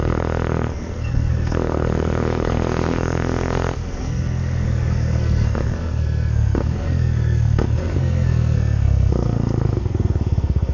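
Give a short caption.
KTM 125 Duke's single-cylinder four-stroke engine running under way, pulling through the gears with a brief dip in the engine note at each of about five gear changes.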